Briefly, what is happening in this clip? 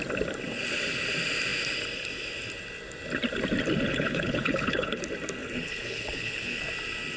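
Scuba diver breathing through a regulator, heard underwater.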